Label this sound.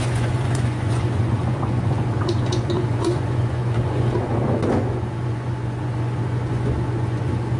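colander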